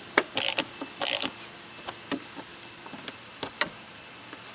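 Hand screwdriver tightening a screw on a car's license plate light housing: two short ratcheting bursts in the first second and a half, then a few light clicks and taps from handling the fitting.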